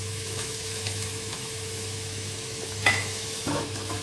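Soya chunks and vegetables frying in oil and masala in a pressure cooker, a steady low sizzle, with one brief knock about three seconds in.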